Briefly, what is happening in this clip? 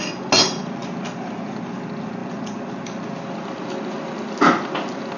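Two sharp clacks of kitchen utensils on a plastic cutting board.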